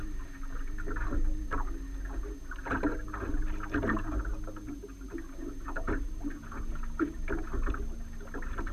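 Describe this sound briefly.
Small boat on the water: water slapping and knocking against the hull.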